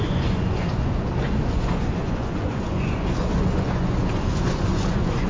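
Railway station concourse ambience: a steady low hum over a constant background rumble.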